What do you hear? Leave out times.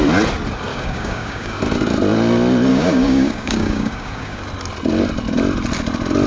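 Off-road motorcycle engines revving hard, their pitch rising and falling again and again as the bikes accelerate and back off, sometimes more than one engine at once.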